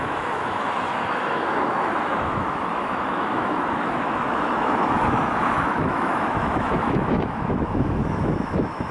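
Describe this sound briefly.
Irish Rail 071 Class diesel-electric locomotive's EMD V12 engine working as it hauls a laden ore train, getting louder as it approaches.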